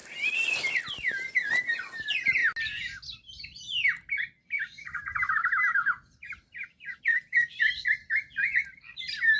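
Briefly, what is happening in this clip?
Birds calling without pause: a dense, overlapping run of harsh squawks and chirps.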